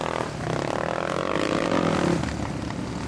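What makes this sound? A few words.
dirt bike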